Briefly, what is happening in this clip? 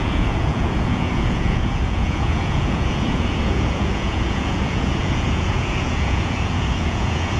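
Light business jet, an Embraer Phenom 100, touching down and rolling out with its twin turbofans running at low thrust, a steady jet hiss and rumble.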